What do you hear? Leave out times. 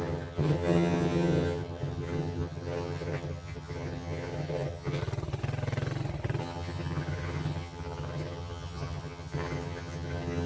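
Small motorcycle engine running steadily close by on a rough mud track.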